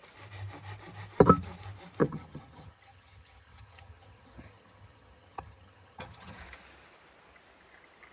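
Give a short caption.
Tree branch being cut with a folding pruning saw.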